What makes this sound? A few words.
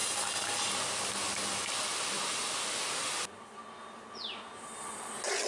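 sizzling syrup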